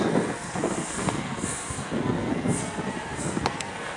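A motor vehicle passing on the street: steady engine and road noise with no clear pitch.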